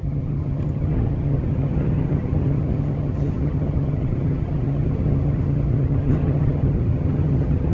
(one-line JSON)
{"title": "Pointe de Castel Erek, Pleumeur-Bodou, France - Heavy Wind from inside a raincoat [Île Grande]", "date": "2019-04-22 13:07:00", "description": "Journée. île grande. vent très fort entendu depuis l'interieur d'une veste.\nDay. île grande. heavy wind heard from inside a raincoat.\nApril 2019.\n/Zoom h5 internal xy mic", "latitude": "48.81", "longitude": "-3.59", "altitude": "7", "timezone": "Europe/Paris"}